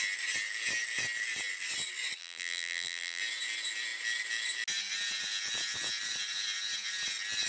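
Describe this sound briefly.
Angle grinder with an abrasive disc grinding a steel axe head.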